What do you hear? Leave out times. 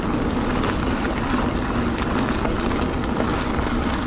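Bicycle tyres rolling steadily over a wet gravel and leaf-covered path, heard from a handlebar-mounted camera, with a constant rolling rush and scattered small clicks and rattles from the bike over bumps.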